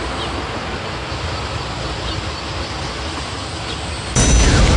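Steady outdoor background with a low rumble and faint short chirps. Near the end a sudden, much louder burst of noise cuts in and keeps going.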